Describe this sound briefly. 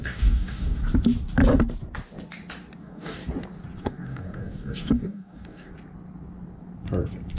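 Small parts being handled on a workbench: scattered clicks and knocks, a few of them sharp and loud, over a low background rumble.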